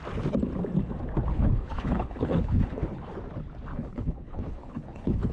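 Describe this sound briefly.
Kayak paddles dipping and splashing in the water in irregular strokes, with small knocks and wind rumbling on the microphone.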